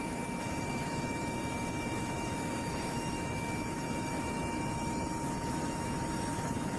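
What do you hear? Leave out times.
Loud, steady in-flight noise aboard an MC-130J Commando II: rushing wind and the drone of its four turboprop engines through an open door.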